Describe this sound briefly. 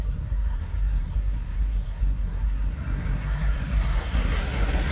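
Land Rover Discovery 4x4 engine labouring through a mud hole.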